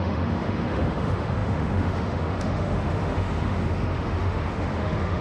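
New Routemaster double-decker bus driving past with its engine running, over steady street traffic noise; a constant low hum runs underneath.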